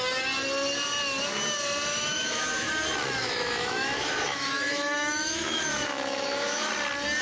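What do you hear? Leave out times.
Align T-Rex 600 nitro RC helicopter flying, its glow engine and rotors making a continuous high whine. The pitch rises and falls again and again as the engine and rotor speed change.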